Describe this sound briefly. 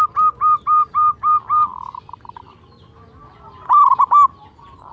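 Zebra dove (perkutut) cooing.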